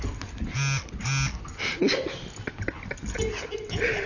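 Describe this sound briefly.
Two dogs, a West Highland terrier puppy and a larger reddish-brown dog, play-fighting.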